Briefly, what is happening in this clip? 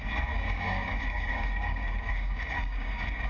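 Side-by-side UTV under way on a dirt trail, its engine and drivetrain running steadily with constant road and wind noise heard from a camera mounted on the hood. The noise stays loud and even, with a heavy low rumble throughout.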